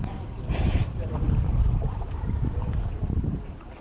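Wind buffeting the microphone, a low uneven rumble, with a brief hiss about a second in.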